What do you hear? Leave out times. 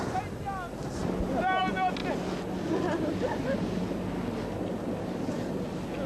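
Wind on a camcorder microphone.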